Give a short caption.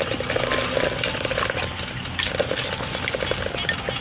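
A man eating hot chicken soup up close: chewing and slurping, with scattered light clicks of chopsticks against a bowl.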